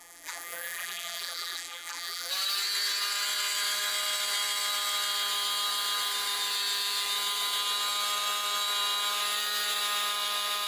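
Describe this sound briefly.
Electric motor of a toy fire truck's ladder whirring as it raises the ladder boom.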